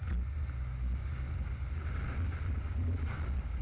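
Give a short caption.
Loud, steady wind rumble on the microphone of a rigid inflatable boat running fast over choppy sea, with the outboard motor and rushing water underneath.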